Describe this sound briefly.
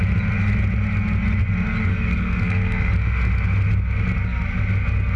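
Citroën Saxo VTS rally car's four-cylinder 1.6-litre engine running hard at steady high revs, with only small rises and dips in pitch, loud inside the cabin.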